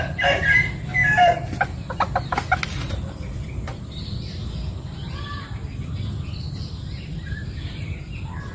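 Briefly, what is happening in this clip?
Serama bantam rooster clucking and flapping its wings while its feathers are trimmed with scissors, with many short snips and clicks.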